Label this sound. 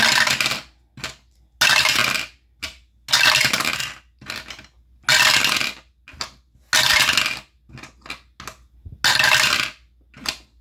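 dice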